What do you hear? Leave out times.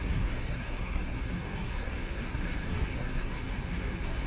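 Heard from inside the cabin, a 2011 Chevrolet Volt at speed on a road course: steady tyre, road and wind noise over a low rumble, with a faint whine that shifts in pitch now and then.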